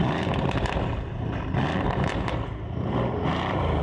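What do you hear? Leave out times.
Mercedes-AMG C-Class estate engine idling.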